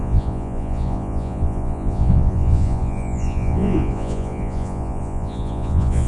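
Outdoor ambience: a few faint bird chirps over a steady low wind rumble on the microphone, with a brief rise in hiss near the end.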